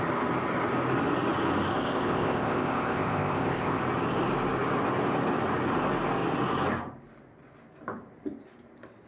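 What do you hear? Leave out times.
Smart Tek stainless-steel electric food chopper running steadily under load, its blades mincing beef with onion, tomato and green chillies.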